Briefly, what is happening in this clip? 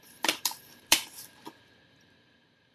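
Close-up eating sounds while chewing a mouthful of flan.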